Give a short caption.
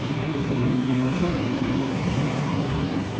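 Steady hiss of rain with street traffic.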